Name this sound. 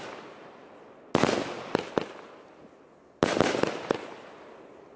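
fireworks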